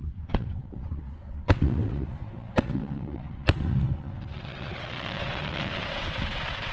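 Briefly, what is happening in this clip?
Aerial firework shells bursting.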